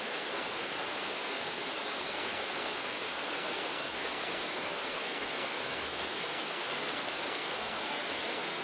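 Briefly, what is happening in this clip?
Loud, steady rush of fast water from a waterfall and its rapids.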